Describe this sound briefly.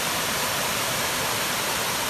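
Waterfall cascading down tiers of rock ledges: a steady rush of falling water.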